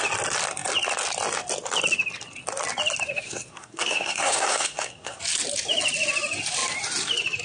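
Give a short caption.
Soft rustling and crinkling, in scattered sharp crackles, as biscuits are handled and handed to langurs.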